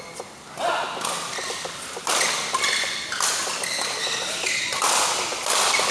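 Badminton rally: a string of sharp racket-on-shuttlecock hits, ringing in the hall, the loudest a smash near the end. Short high squeaks of court shoes near the start.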